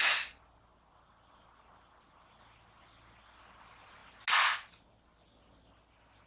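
Two sharp claps about four seconds apart, each switching a sound-activated LED lamp on or off.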